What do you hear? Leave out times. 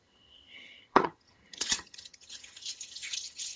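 A single knock as the watch box is set down on the table.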